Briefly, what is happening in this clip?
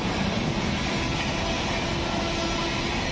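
Express train coaches rushing past at speed, a steady roar with wheel clatter on the rails.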